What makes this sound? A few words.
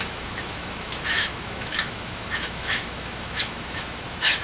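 paper rubbing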